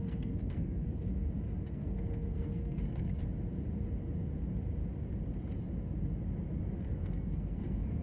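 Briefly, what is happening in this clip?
Cabin noise of an Airbus A320neo on approach with flaps extended: a steady low rumble of engines and airflow, with a faint steady hum over it.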